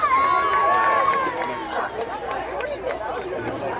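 Sideline spectators at a rugby match shouting and calling out, several voices overlapping, with one long held yell in the first second and a half. The voices grow quieter toward the end.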